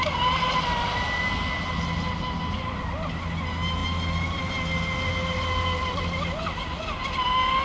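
Wltoys WL916 RC speedboat's brushless motor running at speed: a steady high-pitched whine that wavers slightly in pitch a few times, over a low rumble.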